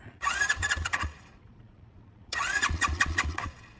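Electric starter of a YCF Pilot 150e's single-cylinder four-stroke engine cranking it twice, about a second each time, with a whine and quick compression pulses. The engine does not catch and run either time.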